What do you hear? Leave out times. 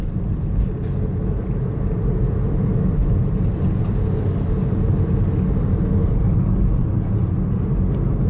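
Steady low rumble of vehicles driving on the road: engine and tyre noise while following close behind a flatbed truck, with a faint wavering hum above the rumble.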